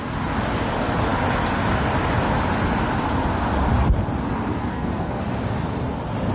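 Steady outdoor background noise, a rushing hiss over a low rumble, with one dull thump a little past three and a half seconds in.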